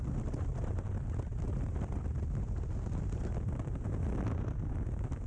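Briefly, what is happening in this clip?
Freefall wind blasting over the camera microphone, a loud steady low rumble.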